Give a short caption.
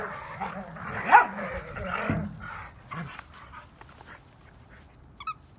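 Dogs at rough play.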